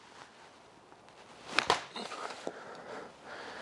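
Golf iron striking a ball off an artificial-turf hitting mat in a slow practice swing: one sharp click about two seconds in, followed by faint rustling.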